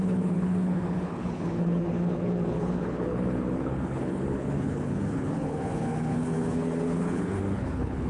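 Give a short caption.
Road traffic: motor vehicle engines running and passing.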